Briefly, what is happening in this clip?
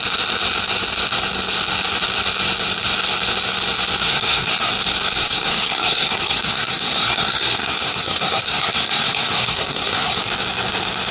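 Stick (shielded metal arc) welding arc crackling steadily through a vertical-up hot pass at about 95 amps, with a steady low hum underneath.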